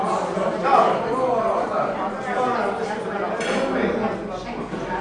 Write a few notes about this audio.
trattoria celentano, spaghetti carbonara, re-opening after renovation. prices are still ok.